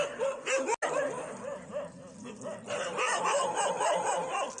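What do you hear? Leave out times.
A group of street dogs barking and yipping over one another in a near-continuous chorus, with a few short breaks.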